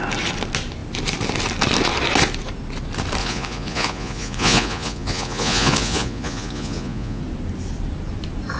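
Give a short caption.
Packaging wrapping crinkling and tearing as a small boxed accessory is unpacked by hand.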